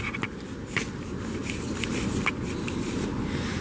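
Handling noise on the camera's microphone: rubbing with a few sharp clicks over a steady background hiss, as the fogged-up lens is wiped clear.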